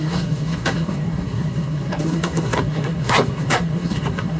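Small clicks and rustles of insulated hookup wire being handled and twisted by hand, a few light ticks scattered through, over a steady low hum.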